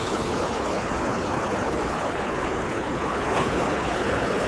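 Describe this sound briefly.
Ocean surf breaking and washing over a rocky shore, a steady rush of water.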